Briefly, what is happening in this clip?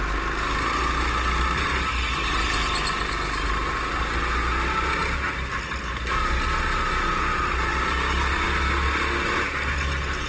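Go-kart engine running under the driver.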